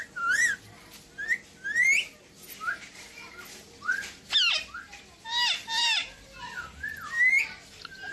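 A parakeet giving a string of short, whistled calls, mostly quick rising glides, about one every half second to second.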